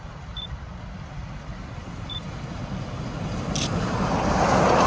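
Double-headed R class Hudson steam locomotives approaching, their rumble growing steadily louder from about three seconds in. Two short high beeps are heard in the first half.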